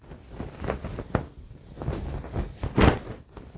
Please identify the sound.
Fabric being shaken and rustled
fabric, rustle